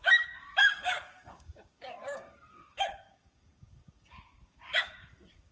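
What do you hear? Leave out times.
Dog barking: a brief whine.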